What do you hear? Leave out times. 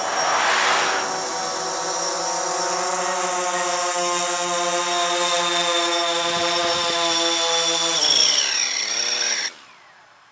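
DJI Phantom 4 Pro quadcopter's propellers whining as it flies in and descends to land, getting louder as it comes close.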